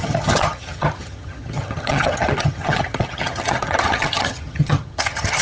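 Foil trading-card packs and a cardboard card box being handled: crinkling wrappers and rustling cardboard as the packs are lifted out of the box's tray, with a few sharper clicks.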